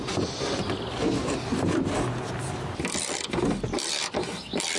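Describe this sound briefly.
Socket ratchet clicking as fender bolts are run in, mixed with knocks and rattles of the body panel being handled and fitted.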